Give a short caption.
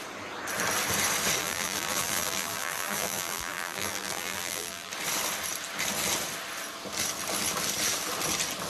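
Small hard bits of debris rattling and clattering, with many sharp irregular clicks and a faint steady hum under them at times.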